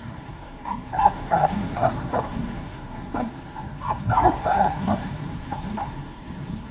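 Several 19-day-old White Swiss Shepherd puppies whimpering and squealing in short, high-pitched calls, in two bursts: one about half a second in and another near the middle.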